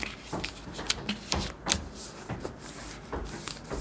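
A square of origami paper being folded and creased by hand against a wooden tabletop: soft rustling with scattered light taps and scrapes as the fingers press the fold flat.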